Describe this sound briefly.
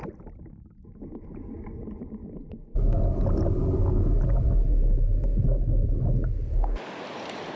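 Shallow surf and waves washing around a shrimp push net as it is pushed through the water.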